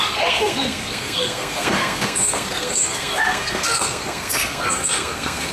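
Common squirrel monkeys giving scattered short, high-pitched chirps and squeaks.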